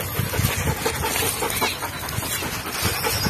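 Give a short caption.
Belgian Malinois panting, quiet and quick, in many short breaths.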